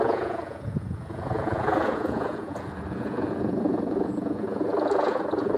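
Humming drone from a giant pegon kite flying overhead. It is a steady pitched buzz made of many tones that fades about half a second in and swells again several times.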